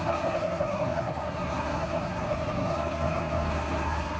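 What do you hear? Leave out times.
The diesel engine of a John Deere rubber-tracked tractor running steadily.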